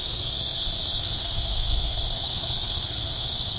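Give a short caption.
A steady, high-pitched chorus of insects, such as crickets or cicadas, running evenly without a break.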